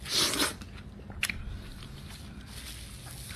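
A bite into a slice of yellow watermelon, one crunching bite about half a second in, then a short sharp click about a second later, over a faint steady hum.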